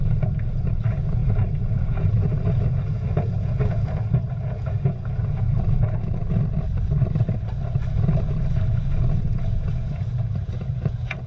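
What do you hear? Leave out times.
Water rushing and splashing against a Prindle 16 catamaran's hulls under sail, over a steady low rumble.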